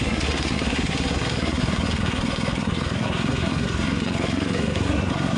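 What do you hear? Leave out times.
Yanmar 1GM10 single-cylinder marine diesel running smoothly at about 2,000 RPM during its break-in run after new rings and bearings.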